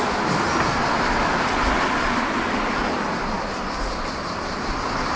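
Street traffic: a steady wash of passing road vehicles, swelling a little about two seconds in and again near the end.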